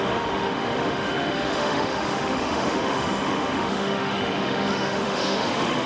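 Electric limited express train at a station platform, its steady running hum with several held tones over a rushing noise as it begins to pull out.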